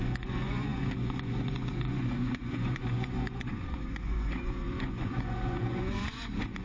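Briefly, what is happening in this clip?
Legend race car's Yamaha motorcycle-based four-cylinder engine running hard, heard from inside the cockpit.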